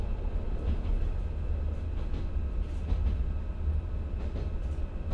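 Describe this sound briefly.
Running sound inside a Nissan Diesel PE6HT03-engined railcar (Akechi 10) travelling at about 37 km/h: a steady low rumble of engine and wheels on the rails.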